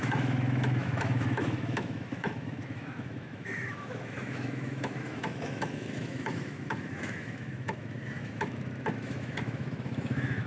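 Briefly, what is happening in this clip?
Meat cleaver chopping chicken on a wooden butcher's block.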